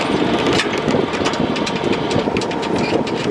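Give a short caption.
A sailboat's inboard engine running steadily with a faint hum.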